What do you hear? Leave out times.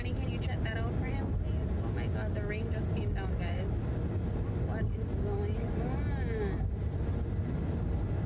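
Steady road and wind rumble inside a moving car's cabin, with voices over it that are too unclear to make out as words.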